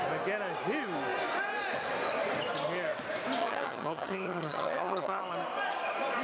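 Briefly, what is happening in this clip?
Many voices shouting and calling out over one another in a gymnasium, with a basketball bouncing on the hardwood court.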